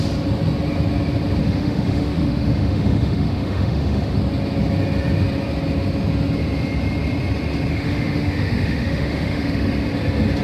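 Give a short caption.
Steady low rumble of a passenger train running, heard from inside the carriage.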